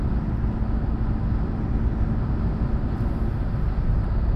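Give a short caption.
Steady road and engine noise inside a car cabin while driving at motorway speed, mostly low rumble and tyre roar.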